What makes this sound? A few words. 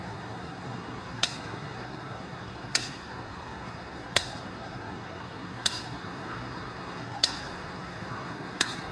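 shuttlecock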